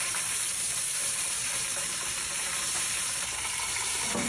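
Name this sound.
sizzling meat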